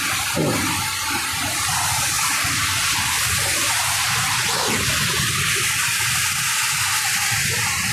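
Steady rush of a waterfall: an even hiss of falling water.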